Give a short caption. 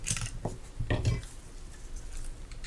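Small metal clicks and scrapes of a screwdriver working on the bail arm mount of a Shakespeare GX230 spinning reel as the bail is taken off.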